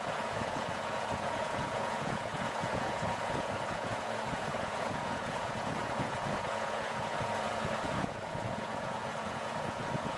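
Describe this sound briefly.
A motor running steadily, a continuous drone with a low, uneven rattle under a faint steady hum.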